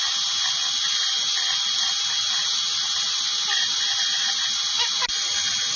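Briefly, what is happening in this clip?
Small chainsaw running steadily as it carves into a log, the recording sped up to double speed.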